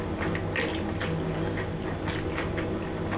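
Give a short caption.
A man biting into a shawarma and chewing it: irregular wet mouth clicks and smacks over a steady low hum.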